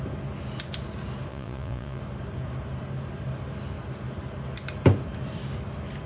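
Steady low hum with a few small clicks, and one louder knock about four and a half seconds in.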